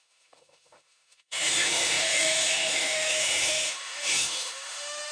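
Angle grinder with a cut-off disc cutting through a rusty curved steel sheet. The loud cutting noise starts suddenly about one and a half seconds in, dips briefly past the middle, and carries on with a steady tone to the end.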